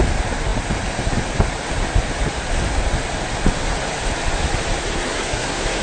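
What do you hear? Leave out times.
Passenger train running at speed, heard at an open carriage window: a steady rush of wind and wheel-on-rail noise.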